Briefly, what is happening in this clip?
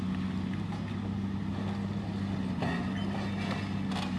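Diesel engine of a long-reach demolition excavator running steadily, with scattered knocks and crashes as its crusher jaw breaks the concrete frame of a building and debris falls.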